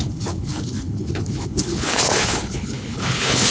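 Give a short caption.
Handling noise from someone moving about inside a car and shifting the camera: scattered light clicks, scrapes and rustles, with a few brief hissy swells.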